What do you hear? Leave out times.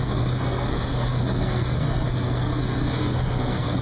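Honda 130 HP four-stroke outboard running steadily under way, a constant hum heard from inside the boat's cabin over hull and water noise.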